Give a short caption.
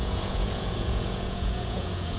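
Small motorcycle engine running at riding speed, heard from the rider's own bike with road and wind rumble.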